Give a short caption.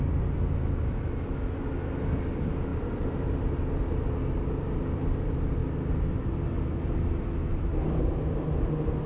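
Yamaha MT-07's parallel-twin engine running while cruising at around 40 mph, mixed with a steady rush of wind noise.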